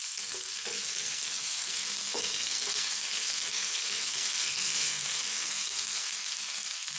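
Sliced potatoes and onions sizzling in hot oil in a non-stick frying pan while a spatula stirs them around. The sizzle is a steady hiss that gets louder about half a second in as the pieces are turned over.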